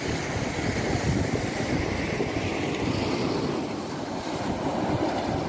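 Sea waves breaking and washing up a pebble beach, with wind buffeting the microphone in a steady low rumble.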